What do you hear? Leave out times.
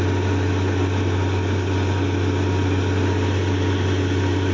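Truck-mounted borewell drilling rig's engine running at a steady low drone, without change.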